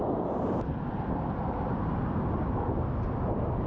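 Strong wind buffeting the microphone over breaking surf: a steady, loud, low noise without let-up.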